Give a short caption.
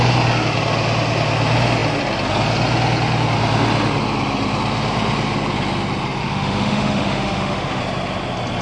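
Diesel engine of a semi truck hauling a loaded wood-chip trailer, running steadily as the truck crawls through deep mud.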